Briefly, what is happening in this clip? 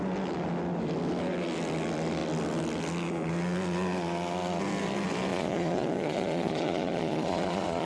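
Several 150 cc racing kart engines running at high revs, their pitch rising and falling as the karts accelerate out of corners and back off.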